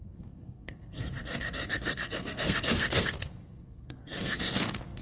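A knife scraped down a ferrocerium rod held still against tinder, throwing sparks: a run of quick rasping strokes lasting about two and a half seconds, then one shorter scrape near the end.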